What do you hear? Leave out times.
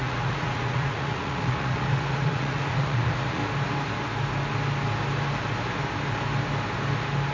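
Steady room noise: an even hiss over a low hum, with a faint steady whine above it and no distinct events.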